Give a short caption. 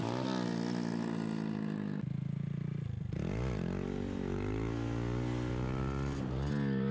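Honda Grom's single-cylinder engine revving hard and easing off again and again as the bike is ridden, the pitch climbing and falling with each throttle pull.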